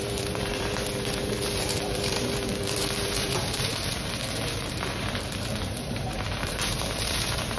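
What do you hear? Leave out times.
Food sizzling steadily on a teppanyaki iron griddle.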